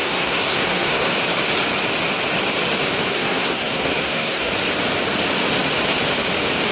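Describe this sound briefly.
Heavy rain pouring down steadily, with water running across a flooded paved floor.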